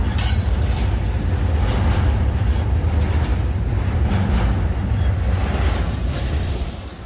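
Double-stack intermodal container well cars rolling past close by: a steady low rumble of steel wheels on the rails with occasional clacks, dropping away near the end.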